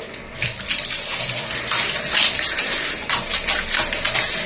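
Wet hands lathering shampoo into a soaked cat's fur: irregular soft wet squishes and pats, one after another.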